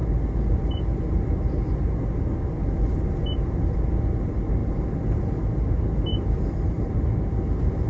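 Toyota RAV4 infotainment touchscreen giving a short high confirmation beep at each tap, four times, over a steady low rumble.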